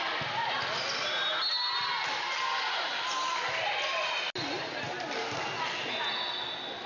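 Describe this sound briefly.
A volleyball being served and struck during rallies in a large gym, the hits echoing around the hall. Players and spectators call out and chatter throughout.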